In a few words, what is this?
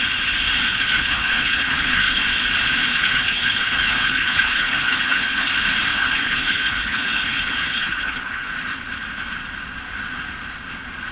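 car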